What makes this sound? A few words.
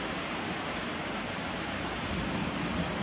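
rain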